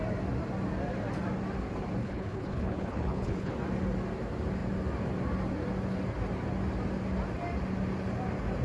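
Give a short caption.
Steady low hum of a large coach's engine idling, under people chatting nearby.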